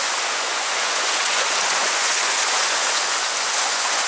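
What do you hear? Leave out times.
Whitewater river rushing around a kayak, heard close to the water.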